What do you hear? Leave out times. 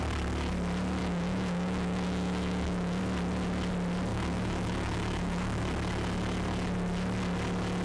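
Audi R8 LMS GT3 race car's 5.2-litre V10 running loud and steady in first gear at a constant pit-lane speed, heard from inside the cockpit.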